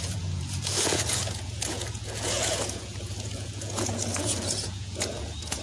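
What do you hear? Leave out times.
Redcat Gen7 RC rock crawler's electric motor and geared drivetrain whirring at low speed as it crawls over rock, the hum dropping in pitch as the throttle eases. Its tyres and chassis scrape and click on the stones.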